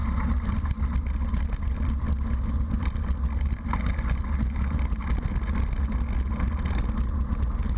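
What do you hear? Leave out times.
Steady low rumble of wind and trail vibration from a mountain bike riding a rough gravel and mud track, picked up by a bike-mounted GoPro HD 960, with a few sharp knocks from bumps in the track.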